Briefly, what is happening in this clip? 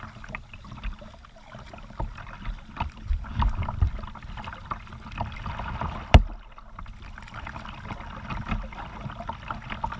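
Kayak being paddled: water splashing and dripping from the paddle strokes, with low thumps through the hull.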